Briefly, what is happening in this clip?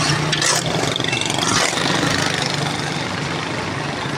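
A shovel scraping and chopping through a heap of gravel and cement on a paved road as the mix is turned, in short scrapes and knocks. Motor vehicle engines run in the street behind it, louder now and then.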